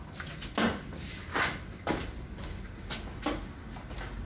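Five sharp knocks and clicks at uneven intervals, the loudest about a second in, over a low steady hum.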